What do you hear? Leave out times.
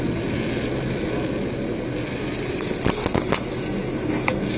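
Handheld camera handling noise: a steady low rumble.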